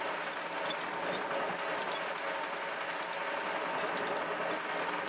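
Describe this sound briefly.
Inside the cab of a moving MTZ-82 tractor: the four-cylinder diesel runs steadily under a loud, continuous rattle and clatter of the cab and drivetrain.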